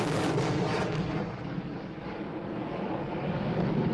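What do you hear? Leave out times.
Loud, continuous jet noise from an F-16 Fighting Falcon flying demonstration manoeuvres overhead. The rushing sound swells and eases, and its tone slides down and back up as the jet moves across the sky.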